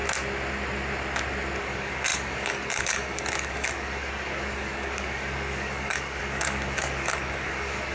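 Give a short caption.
3x3 Rubik's cube layers being turned quickly by hand in a speed solve: sharp plastic clicks, singly and in quick clusters, coming irregularly over a steady low hum.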